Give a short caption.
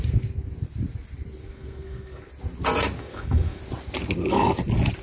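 Puppies play-growling and grunting as they wrestle, in irregular low bursts.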